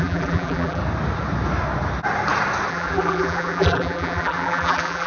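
Ice hockey rink during play: a steady rush of skates on ice and echoing arena noise, with a low rumble that drops away about two seconds in. Two sharp knocks of stick on puck come about a second apart past the middle.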